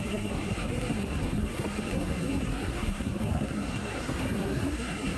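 Metre-gauge steam locomotive working its train up the grade, heard close from the open platform of the coach directly behind it: a loud, steady rumble of the engine and the wheels on the rails. A brief sharper sound comes right at the end.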